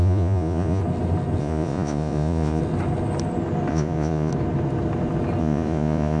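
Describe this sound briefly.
Cabin noise of a Boeing 737-800 rolling out on the runway after landing, heard from a seat over the wing: steady engine and rolling noise.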